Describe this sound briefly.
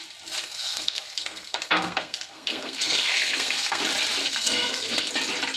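Whole spices (cumin seeds, dried red chillies, bay leaf, black peppercorns, cloves) sizzling in hot oil in a steel kadai, with scattered clicks of a steel spatula against the pan.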